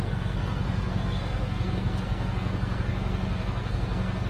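Excavator's diesel engine running steadily with a constant low hum, heard from inside the cab.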